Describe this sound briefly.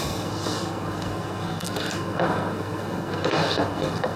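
Plastic felt-tip markers being handled.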